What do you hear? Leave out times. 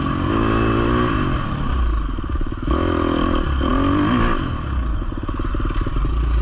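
2020 Husqvarna 350 FC's four-stroke single-cylinder engine revving up and down as the dirt bike is ridden hard over a rough trail, with clatter from the bike over the terrain.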